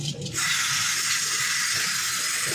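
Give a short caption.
Aerosol can of carburetor cleaner spraying through its straw into a fuel-injection throttle body to wash off carbon: a few short spurts.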